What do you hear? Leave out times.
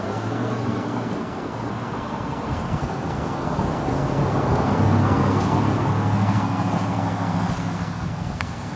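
Street traffic: cars driving by, their engine hum swelling and fading as they pass.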